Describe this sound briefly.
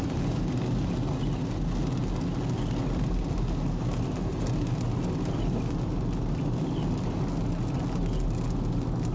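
Car driving on the road: a steady low rumble of engine and tyre noise.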